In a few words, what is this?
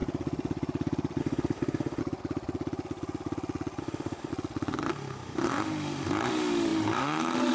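motorcycle engine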